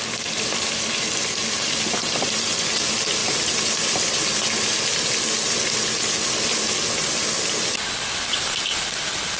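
Sliced onions and cumin seeds sizzling in hot oil in a pot: a steady hiss with small crackles and pops, the onions still pale at the early, light-frying stage. The sound drops out for an instant near the end.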